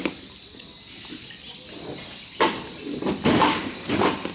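Giant panda chewing bamboo: a sharp crack of a stalk at the start, then, after a quieter stretch, a run of crunching bites in the second half.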